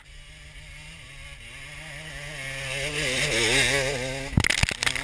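Dirt bike engine revving hard up a steep dirt hill climb, the pitch wavering with the throttle and growing louder as the bike passes close. A few sharp knocks come about four and a half seconds in, with flung dirt striking the camera.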